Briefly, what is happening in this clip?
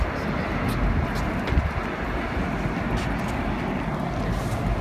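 Steady low rumble of a GO Transit diesel train standing at the platform with its doors open.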